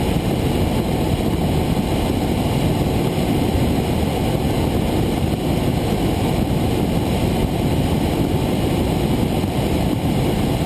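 Helicopter in flight heard from inside the cabin: the rotor and engine make a steady, even noise, mostly low, with no change in pitch or level.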